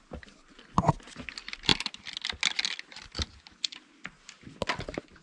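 Irregular clicks and crunches of loose, flaky layered rock crumbling and shifting, with a dense cluster of small crackles in the middle.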